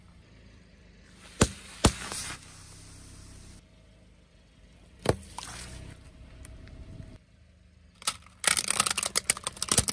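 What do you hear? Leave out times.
A car tyre rolling over and crushing plastic objects one after another.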